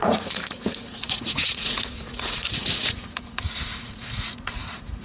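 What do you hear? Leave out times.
A faint steady hum from the ceiling fan's 188 mm stamped-steel Alaska spinner motor running on low speed.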